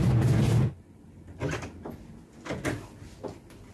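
A steady low hum that stops abruptly about a second in, followed by a quiet room with three soft knocks or bumps.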